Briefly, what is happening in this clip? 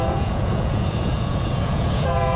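Freight train locomotive's air horn sounding two long blasts, each a chord of several notes.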